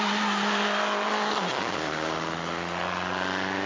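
Rally car engine held at high revs as the car passes close, loudest about one and a half seconds in, where a short crack is heard and the engine note drops suddenly in pitch, then carries on at the lower pitch.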